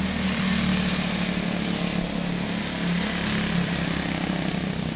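Quarter midget race cars' small single-cylinder engines running steadily at speed as the cars lap the track, a continuous drone with no breaks.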